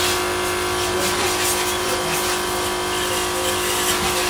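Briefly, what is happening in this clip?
Small electric diaphragm water pump running steadily with a constant hum, with water spraying from the hose onto a scooter.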